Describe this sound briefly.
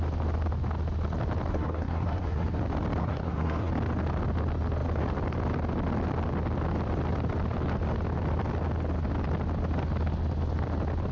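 Light aircraft's engine and propeller running steadily in the cabin during the climb, a loud drone with wind rushing past.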